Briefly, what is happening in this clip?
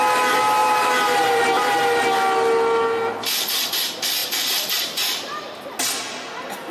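Opening of a performance sound track played over a stage sound system.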